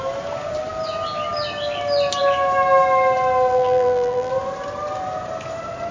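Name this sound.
siren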